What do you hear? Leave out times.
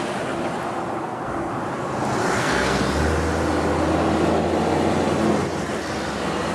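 Heavy tractor-trailer on a low-bed trailer loaded with a tram car drives past close by.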